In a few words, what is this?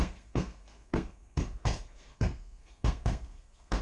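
punching bag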